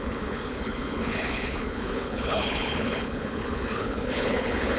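A colony of Korean native honeybees (Asian honeybees) humming steadily around the opened hive.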